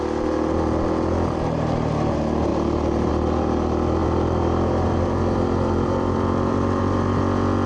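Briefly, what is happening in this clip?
Coleman BT200X mini bike's single-cylinder four-stroke engine running loud under throttle, its pitch climbing slowly as the bike picks up speed.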